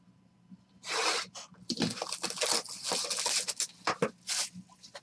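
Trading-card box and foil packs being torn open and handled: rapid tearing and crinkling of wrapper and cardboard, starting about half a second in, with sharp crackles.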